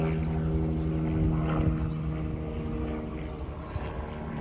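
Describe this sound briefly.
Steady engine drone, its pitch shifting slightly a few times, with a few faint short clicks over it.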